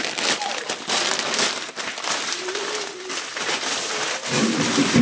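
Plastic packaging crinkling and rustling as a parcel is opened, with a louder, lower sound near the end.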